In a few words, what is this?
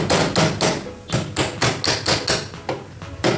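knocking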